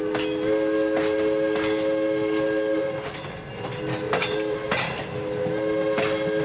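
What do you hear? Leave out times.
Diesel switcher locomotive moving with wheel rumble and clicks over rail joints.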